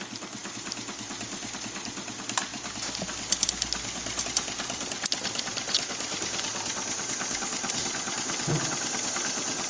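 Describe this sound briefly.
Two-cylinder gamma-configuration Stirling engine running at a constant speed of about 270 rpm, its mechanism clattering in an even rhythm.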